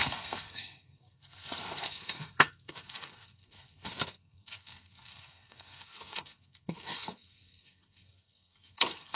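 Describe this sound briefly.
Scraping, rustling and knocking as baked loaves are pulled out of a clay bread oven by hand with a cloth and set down on a metal tray.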